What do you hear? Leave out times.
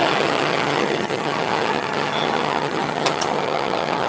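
Rubber-tyred replica-trolley bus driving past on a city street: a steady engine and road noise.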